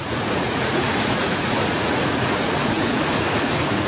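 A hailstorm: hail and heavy rain pelting down on a street, a dense, steady hiss that starts abruptly.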